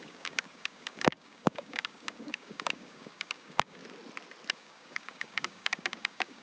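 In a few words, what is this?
rain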